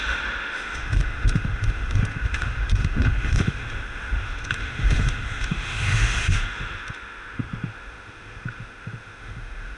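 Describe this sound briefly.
Hockey skates striding and scraping on rink ice, heard through a body-worn action camera as muffled low thumps with each push.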